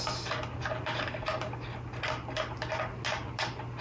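A run of small, irregular clicks and ticks as fingers turn and seat a speaker's binding-post caps over the metal jumper plates.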